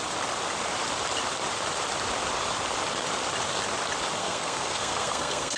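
Steady rain falling on the tarp flysheet overhead, an even hiss, with a couple of faint clicks near the end.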